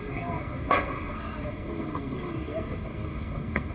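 Softball bat hitting a slowpitch softball: a single sharp, loud crack with a short ring, about a second in. Faint voices in the background, and a much fainter click near the end.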